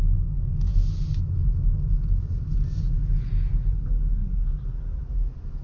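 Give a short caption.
Low road and tyre rumble inside the cabin of a 2023 Volvo XC40 Recharge electric SUV, with no engine note, fading as the car slows to a stop.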